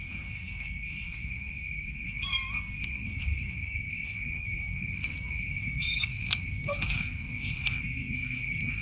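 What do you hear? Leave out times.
A steady high insect drone, like crickets, with a few short gliding calls and scattered light clicks and rustles from the cats scuffling on the mat.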